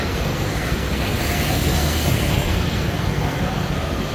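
Busy street ambience: a steady rumble of passing traffic with faint voices of people around.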